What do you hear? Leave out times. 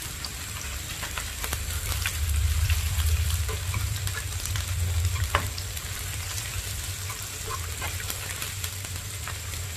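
Sliced onion and garlic sizzling and crackling in hot oil in a nonstick wok, stirred now and then with metal tongs.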